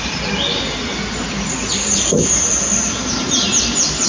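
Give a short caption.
Outdoor nature ambience.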